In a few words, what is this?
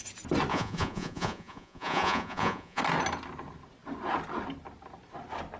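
scrubbing brush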